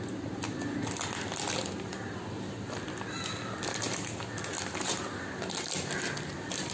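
Paper cake-tin lining crinkling and rustling as it is peeled off the sides of a freshly baked chocolate sponge, in short scattered bursts of crackle.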